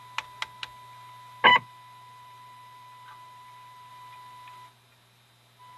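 Test tone from the signal generator playing through a 1932 Tiffany Tone tube radio's speaker as a steady whistle-like note over a faint low hum. It is broken by loud crackling bursts, a few smaller clicks and, near the end, a dropout of about a second. This is the sign of a bad connection at a tube or its socket, which turns out to be a cold solder joint on a tube pin.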